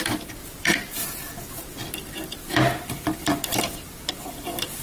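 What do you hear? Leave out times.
Light, scattered clicks and taps of a metal loom hook against the plastic pegs of a round knitting loom as the last stitches are bound off.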